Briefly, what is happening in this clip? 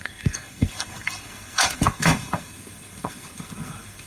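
Scattered sharp clicks and knocks, about half a dozen.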